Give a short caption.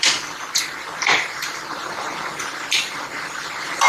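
Black spatula clicking and scraping against a non-stick kadhai as chunks of tomato are stirred: a few scattered light taps.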